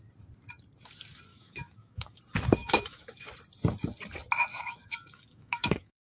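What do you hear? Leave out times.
Scattered crunching, clicking and rustling of mangrove twigs, roots and mud while a mud crab is dug out and grabbed by hand, with a few sharp knocks.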